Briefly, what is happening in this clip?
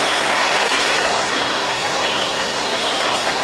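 Portable fire pump engine running steadily under a continuous noisy hiss.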